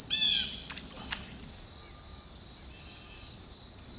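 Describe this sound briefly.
A steady, unbroken, high-pitched insect chorus droning throughout, with a few scattered clicks and knocks now and then.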